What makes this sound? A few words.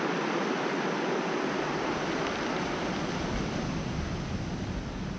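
ocean surf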